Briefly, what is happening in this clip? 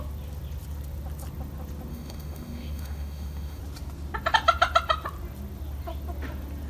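Backyard chickens clucking.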